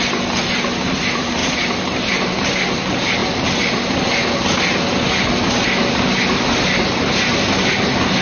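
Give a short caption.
Paper cup forming machines running on a factory floor.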